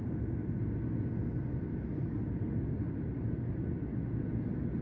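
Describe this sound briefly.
Steady cabin noise inside a Boeing 737 in flight: a low, even rumble of the jet engines and the air rushing past the fuselage, with a few faint steady tones above it.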